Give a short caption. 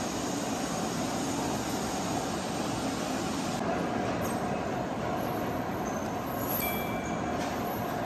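Steady din of machine-shop machinery running, a dense even noise with no pauses.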